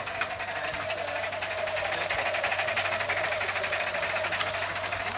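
O gauge live steam model of an LNER Q6 0-8-0 running, with very rapid, even exhaust beats and a steam hiss. It gets louder to a peak about two and a half seconds in, then eases.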